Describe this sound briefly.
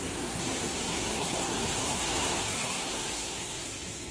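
Sea surf.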